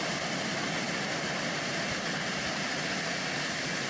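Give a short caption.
Small surf breaking and washing up a pebble beach, a steady hiss that eases off slowly, with a few low thumps of wind on the microphone.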